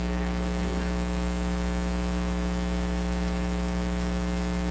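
Steady electrical mains hum: a buzz made of many evenly spaced tones, holding level throughout.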